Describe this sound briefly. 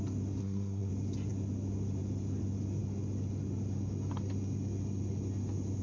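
Turboprop airliner's engines and propellers droning steadily in cruise, heard inside the passenger cabin: a deep, even hum with a strong low tone and its overtone over a rush of air.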